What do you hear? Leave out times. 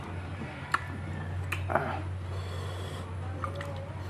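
Eating by hand from a steel plate: rice and curry squished and mixed with the fingers, with scattered light clicks.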